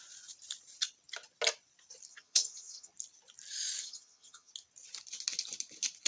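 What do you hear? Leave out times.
Close-up chewing of spicy stir-fried noodles eaten with wooden chopsticks: wet, irregular mouth noises broken by scattered sharp clicks.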